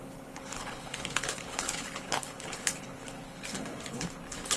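Clear plastic bag of wrapped candies crinkling as someone rummages through it: a run of small crackles and clicks.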